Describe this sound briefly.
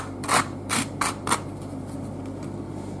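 Butter knife scraping garlic butter across a slice of toast: about five short, raspy strokes in quick succession.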